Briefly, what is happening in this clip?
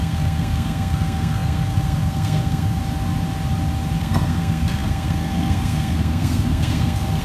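Steady low rumble with a constant hum tone of kitchen machinery, with a few light clinks and clatters of dishes and utensils scattered through it.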